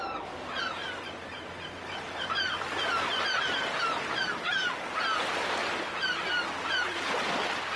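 Gulls calling, many short, sharp calls overlapping, over a steady rush of wind and sea. The rush swells briefly about seven seconds in.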